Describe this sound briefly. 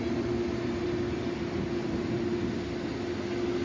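Electric locomotive hauling passenger coaches rolls past along a station platform.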